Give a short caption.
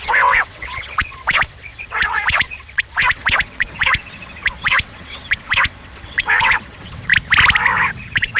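Rain quail calling.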